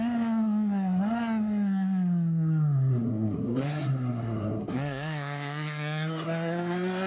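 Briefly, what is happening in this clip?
Suzuki Swift GTI rally car's four-cylinder engine driven hard on a tarmac stage, the note climbing through the gears and falling away each time it lifts or brakes for a corner.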